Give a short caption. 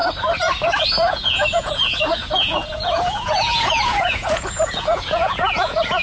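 Chickens clucking in a pen: a few drawn-out calls early on.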